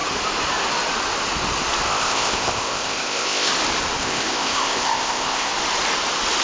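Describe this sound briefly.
Small waves breaking and washing up a sandy beach in a steady surf wash, with faint voices of beachgoers in the background.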